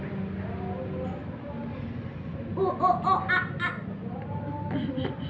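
A child laughing in a short run of giggles about two and a half seconds in, over a quiet background.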